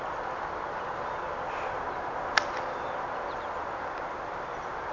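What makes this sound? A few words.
ambient noise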